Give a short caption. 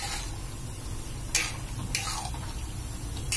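Metal spoon stirring a thick mixed-vegetable curry in a stainless steel kadai, scraping and clinking against the pan about a dozen times at irregular intervals.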